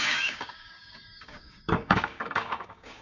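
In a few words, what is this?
circular saw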